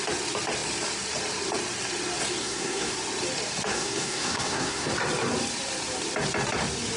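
Food sizzling and frying in a large pan while wooden spatulas stir it, with sharp knocks of wood against the pan now and then, several in quick succession about six and a half seconds in.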